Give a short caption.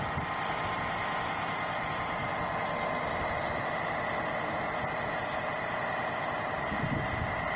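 Western Star 4900SA truck's diesel engine running steadily to drive the crane hydraulics, with a steady high whine from the hydraulic system as the Hiab 1055E HiPro articulated crane unfolds and raises its boom.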